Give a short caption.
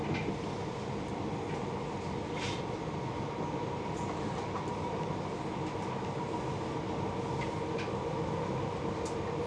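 Passenger train running, heard from inside the carriage.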